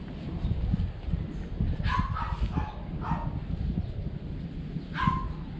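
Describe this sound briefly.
A dog barking in short, high yips, a few at a time.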